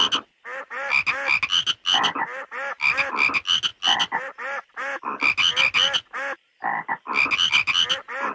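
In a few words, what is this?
frog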